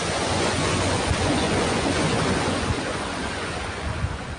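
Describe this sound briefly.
Sea waves surging onto a pebble beach.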